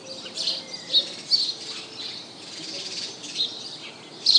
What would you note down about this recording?
In the small center of Sainte-Marie-de-Ré, sparrows are singing and trying to seduce. The street is completely overwhelmed by their presence.